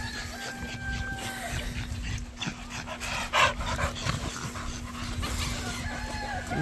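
American bully dog whining: a long, steady, high-pitched whine near the start and another near the end, with a short, loud, breathy sound about halfway through.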